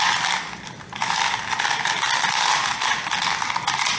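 A QiYi MS 2x2 magnetic speed cube being turned quickly by hand: rapid runs of light plastic clicks and clacks as the layers turn, with a short pause about a second in.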